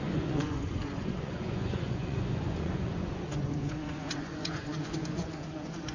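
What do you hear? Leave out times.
Wild honeybees humming steadily around their freshly cut comb.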